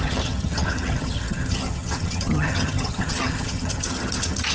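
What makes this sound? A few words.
footsteps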